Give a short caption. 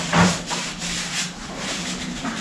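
Hand scraping and wiping on the engine block while its surfaces are cleaned: irregular rubbing strokes.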